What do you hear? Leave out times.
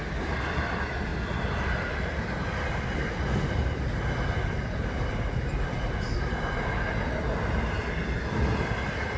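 Freight train of container wagons rolling past at speed: a steady rumble of wheels on rail with a high, steady wheel squeal over it.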